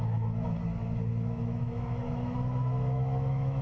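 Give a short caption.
Kawasaki Ninja 250's parallel-twin engine heard from on board, held at steady high revs with its pitch swelling and easing a few times with the throttle through the bends, over wind rush.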